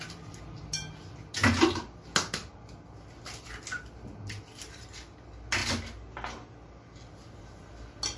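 A metal spoon clinking and scraping against a glass mixing bowl while ingredients are scooped and tipped in from plates. There are a few sharper clinks and knocks, the loudest about one and a half and five and a half seconds in.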